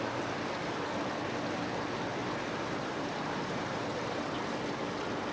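Steady, even rushing noise of running water, with no separate events.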